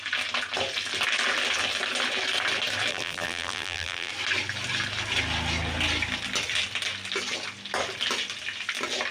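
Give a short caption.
Curry leaves, dried red chillies and mustard seeds sizzling and crackling in hot oil, with a metal spoon stirring and scraping a metal kadai. This is the tempering (tadka) being fried.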